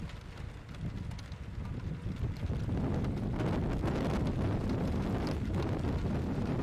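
Storm wind buffeting the microphone with a loud rumble, over the hiss of heavy rain; it grows louder about three seconds in.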